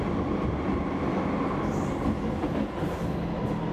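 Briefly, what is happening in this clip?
Stockholm Metro C6 train running, heard from inside the carriage: a steady rumble of wheels on rail.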